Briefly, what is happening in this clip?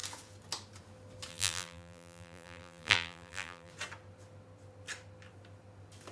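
Irregular taps, clicks and scrapes as lamb chops are scraped clean of bone dust with a hand scraper and set down on meat trays on a cutting board.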